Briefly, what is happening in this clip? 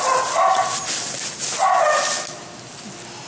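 Labrador retriever giving short whining yips, about five brief calls with a quiet pause before the last one, over some scratchy rustling.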